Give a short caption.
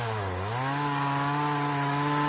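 Partner 351 two-stroke chainsaw idling.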